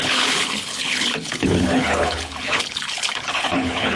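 Water pouring and sloshing into a large aluminium cooking pot as a long metal ladle stirs it, with a few sharp knocks along the way.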